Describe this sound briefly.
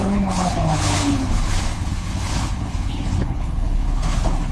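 Indistinct, low-level talk between two people at a service counter over a steady low room hum.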